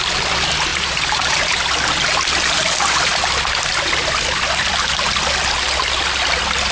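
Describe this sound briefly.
Shallow brook water trickling, with small splashes of a dog wading through it, growing gradually louder.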